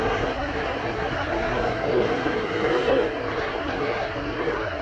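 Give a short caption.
British Airways Airbus A380's four Rolls-Royce Trent 900 turbofans on final approach, landing gear down.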